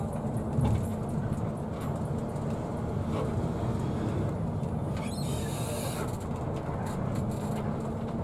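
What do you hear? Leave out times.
Steady rumble of a moving vehicle.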